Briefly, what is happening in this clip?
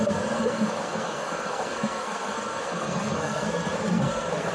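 Muffled, irregular underwater rumbling picked up through a camera's underwater housing during a shallow dive, rising and falling in surges.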